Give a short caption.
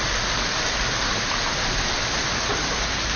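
Heavy hail and rain pelting a street, a dense steady hiss with scattered sharp ticks of hailstones striking.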